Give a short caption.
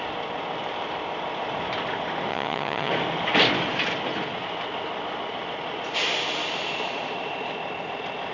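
Heavy truck's diesel engine idling steadily under a steady high whine.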